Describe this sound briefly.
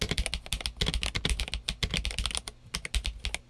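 Typing on a stock Redragon K631 Pro SE mechanical keyboard with linear switches and OEM-profile shine-through ABS keycaps.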